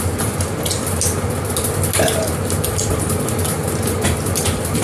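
Scattered small wet clicks and smacks of people chewing and eating with their fingers from paper plates, one a little louder about two seconds in, over a low steady hum.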